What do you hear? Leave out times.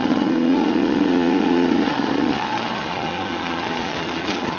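2024 Husqvarna TE300's two-stroke single-cylinder engine running under riding load, revving up in several swells and falling back between them.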